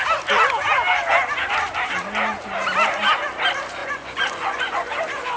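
A pack of boar-hunting dogs yelping and whining together, many overlapping high-pitched calls without a break.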